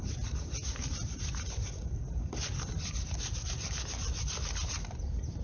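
Muddy, gravelly soil rubbed back and forth by hand across a sieve screen over a plastic basin. It makes quick, rhythmic rasping scrapes in runs, with short breaks about one and a half and four and a half seconds in. The soil is sticky and muddy, so it sifts poorly and little passes through the mesh.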